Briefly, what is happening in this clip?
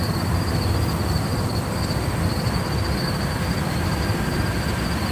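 Outdoor background during a quiet pause.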